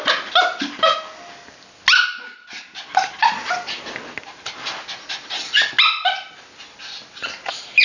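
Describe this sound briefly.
Papillon barking in short, high-pitched yaps, several in quick runs with brief pauses between, from an excited small dog.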